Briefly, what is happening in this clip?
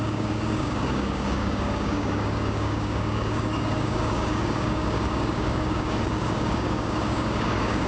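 Diesel engines of demolition plant running steadily.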